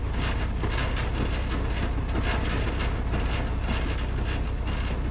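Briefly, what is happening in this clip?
Semi-trailer landing-gear crank being wound by hand, its gears clicking and clacking in a loose rhythm over the steady low hum of an idling diesel truck engine.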